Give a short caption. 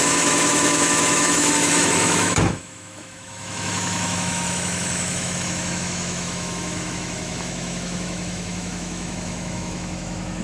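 2005 Subaru Legacy GT's turbocharged flat-four engine starting and running at idle through its stock exhaust.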